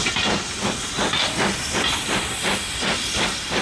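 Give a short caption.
A BR Standard tank steam locomotive pulling its coaches away: steady steam hiss with a run of rhythmic beats from the engine and the wheels on the rail that come quicker and quicker as the train gathers speed.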